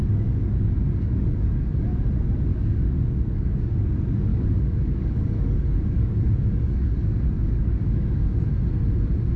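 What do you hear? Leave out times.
Steady low rumble of a Boeing 737-800 airliner's cabin noise in flight, from its CFM56 engines and the airflow past the fuselage, with a faint steady hum over it. It is heard from a window seat beside the wing.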